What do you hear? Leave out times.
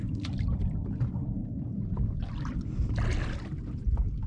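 Wind buffeting the microphone and water moving against a small boat's hull, a low steady rumble.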